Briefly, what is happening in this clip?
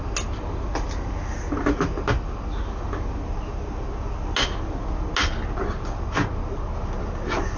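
Sharp plastic clicks and knocks, more than a dozen at irregular intervals, as circuit breakers and the front cover of a small plastic consumer unit are handled and snapped into place.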